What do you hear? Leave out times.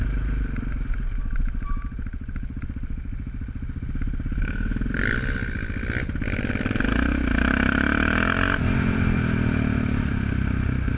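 Big single-cylinder four-stroke supermoto motorcycle heard from on board, its engine rising and falling in pitch with the throttle and gear changes, with wind noise on the helmet microphone.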